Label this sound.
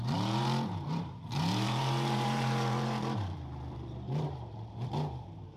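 truck engine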